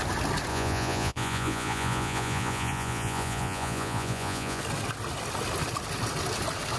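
Stone fountain's water running down a pile of rocks and splashing into its basin: a steady, even rush, cut off for an instant about a second in.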